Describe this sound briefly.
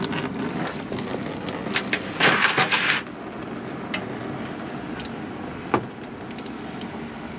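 Ratchet and socket on an oil filter as it is worked loose under the vehicle: scattered metal clicks, knocks and scrapes over a steady background hum.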